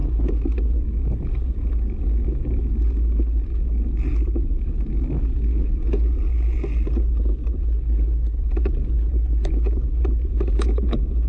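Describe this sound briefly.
Mountain bike riding over a sandy dirt trail, heard through a camera mounted on the bike: a loud, steady low rumble of wind and riding noise on the microphone, with frequent sharp rattles and knocks as the bike goes over bumps.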